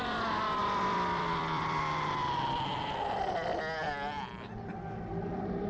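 A man's long, drawn-out scream, right after a shouted "Yeah!". It falls slowly in pitch over about four seconds and breaks into a wavering warble near the end.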